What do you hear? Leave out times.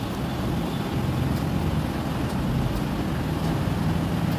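Steady low rumble of running boiler-house machinery in a power plant, with a few faint clicks.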